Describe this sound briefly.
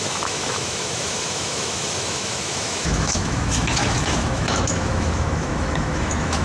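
Steady rushing of a small forest stream.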